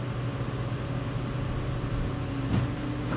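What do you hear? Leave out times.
In-car sound of a car on a race track.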